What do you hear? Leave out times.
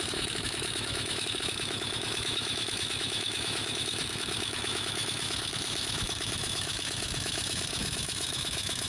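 Paramotor engine running steadily.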